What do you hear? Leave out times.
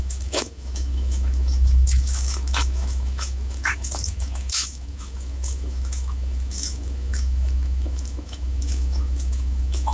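Close-miked chewing and crunching of fried chicken and its crispy fried crumbs, eaten by hand with sambal: irregular sharp crackles and clicks.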